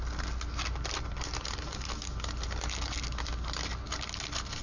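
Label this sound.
card pack wrapper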